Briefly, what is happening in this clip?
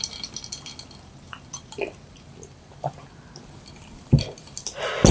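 Light clinks and knocks of tableware being handled on a wooden table: a white pedestal dessert dish and its spoon.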